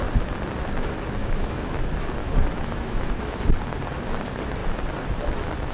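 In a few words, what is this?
rain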